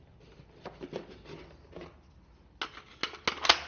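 Flarm F4 AR-15-style carbine being handled: a few soft knocks, then about four sharp metallic clicks and clacks in the last second and a half as a magazine is fetched and fitted to the rifle.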